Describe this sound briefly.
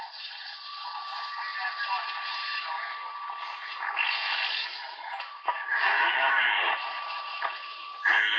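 CB base radio (Galaxy 2547) receiving distant stations over skip: thin, tinny voices coming and going through a steady hiss of static.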